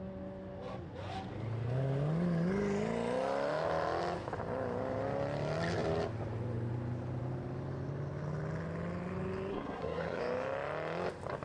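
Koenigsegg Agera's twin-turbo V8 idling, then launching and accelerating hard, its revs climbing with a sharp upshift and a second climb. Later another rising rev is cut off suddenly, with a few crackling pops.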